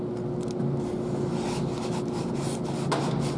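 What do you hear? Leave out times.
Steady machine hum of a workshop.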